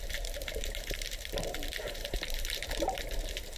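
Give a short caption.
Underwater ambience picked up by a submerged camera: a constant crackle of fine clicks over a low rush of water.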